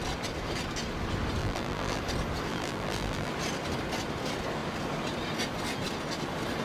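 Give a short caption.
Caterpillar D6T crawler dozer moving over volcanic sand and rock: its steel tracks clatter with many quick clanks over a steady machine rumble.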